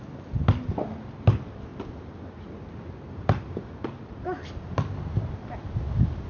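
A ball being juggled and dropped on a lawn: about five sharp thuds of the ball striking foot, hands or ground at uneven intervals, the last one near the end duller and heavier.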